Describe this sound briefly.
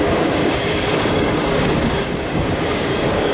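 Steady engine rumble with hiss, even throughout, with no distinct knocks or other events.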